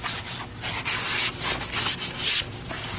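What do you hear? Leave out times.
Scrub pad rubbing back and forth on the plastic housing of a vacuum cleaner power head in quick, repeated strokes, scrubbing off paint marks.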